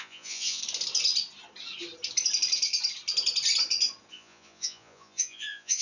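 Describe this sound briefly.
Caged lovebirds chattering in several bursts of rapid, shrill chirping.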